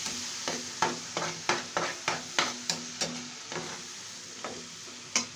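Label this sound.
stirring spatula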